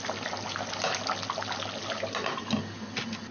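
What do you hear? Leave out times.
Chicken curry simmering in a pot, bubbling and spluttering with many small crackles and pops, and a few sharper knocks of a silicone spatula stirring against the pot. A steady low hum runs underneath.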